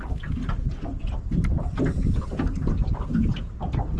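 Wind rumbling on the microphone around a boat on the water, with irregular small knocks and splashes.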